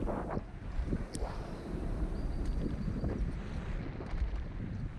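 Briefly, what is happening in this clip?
Wind buffeting the microphone of a camera riding on a mountain bike at speed down a dirt downhill trail, with steady knobby-tyre rumble and frequent knocks and rattles from the bike over bumps.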